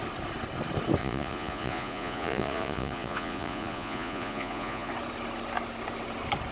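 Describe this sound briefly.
Jeep engine idling as the vehicle creeps forward on asphalt, a steady low hum, with a few light clicks from the tyres rolling.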